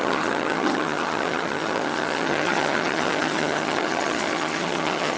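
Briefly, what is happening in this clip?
O gauge tinplate model train running on three-rail metal track: a steady rumble and rattle of wheels on the tinplate rails.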